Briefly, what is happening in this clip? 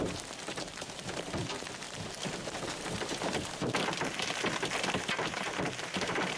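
Hail and rain drumming on a vehicle's windshield and body as it drives a dirt road, with a low road rumble underneath.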